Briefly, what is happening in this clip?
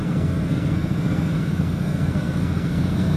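Class 156 diesel multiple unit's underfloor Cummins diesel engine heard from inside the carriage, working hard as the train pulls away from a station and accelerates, with a faint rising whine.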